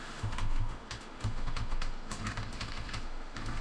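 Computer keyboard typing: a run of irregular key clicks.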